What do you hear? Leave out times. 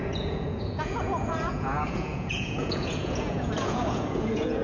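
Badminton doubles rally in a large echoing hall: rackets hit the shuttlecock with sharp cracks.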